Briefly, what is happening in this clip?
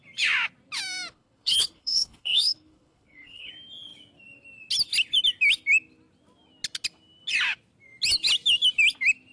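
Oriental magpie-robin singing loudly: varied phrases of sharp whistles and rapid chips with a few harsh rasping notes, in bursts separated by short pauses.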